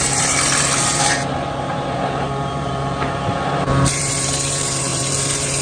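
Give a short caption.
Electric woodworking planer machines running.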